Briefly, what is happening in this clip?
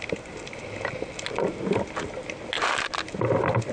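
Water sloshing and bubbling around a camera held underwater, coming in irregular bursts.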